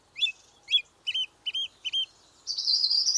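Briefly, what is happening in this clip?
Songbirds singing: separate phrases of short chirps, quick runs of repeated notes, slurred whistles and trills, with short quiet gaps between phrases.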